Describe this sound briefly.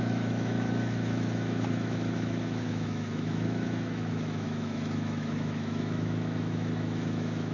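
Outboard motor of a small following boat running steadily at a constant speed, a low even hum.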